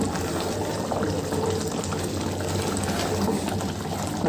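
Thick butter chicken gravy boiling in an open pan, bubbling and popping softly as a spatula stirs it, with a louder splutter near the end.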